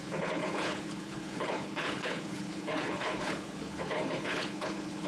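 Firm kulaç bread dough being kneaded by hand on a wooden table: a run of soft pushes and knocks, about two a second, over a steady low hum.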